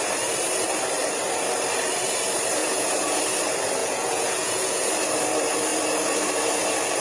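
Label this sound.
hair dryer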